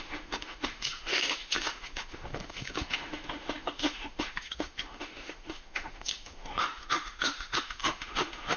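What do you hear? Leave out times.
Close-miked eating sounds: a large marinated prawn being pulled apart and peeled by hand, and its meat bitten and chewed. These come as a dense, irregular run of small crackles and crunches.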